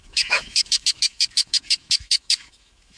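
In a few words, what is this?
dog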